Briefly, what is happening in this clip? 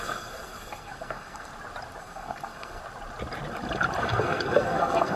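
Scuba diver breathing through a regulator underwater.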